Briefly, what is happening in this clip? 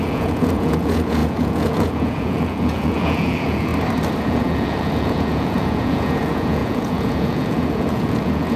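Cabin noise inside a Tokaido Shinkansen Nozomi bullet train running at speed.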